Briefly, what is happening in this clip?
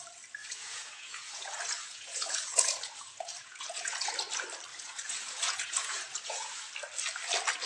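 Water sloshing and splashing in irregular bursts as cowrie shells and clay toys are stirred and mixed in it, with sharp clicks among the splashes.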